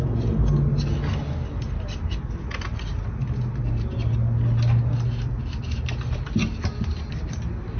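Light clicks and rustles of a laser-printer fuser unit's plastic and sheet-metal parts being handled while its sensor and cable are refitted, with a sharper knock about six and a half seconds in and another near the end.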